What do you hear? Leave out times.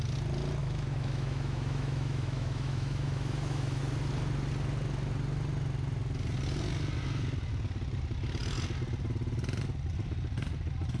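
ATV engine running steadily at riding speed as the quad moves along a trail, with occasional rattles of the machine over bumps.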